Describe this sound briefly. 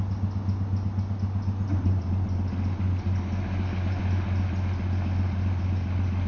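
A canal barge's diesel engine running steadily at low revs while the boat manoeuvres, a deep, even hum.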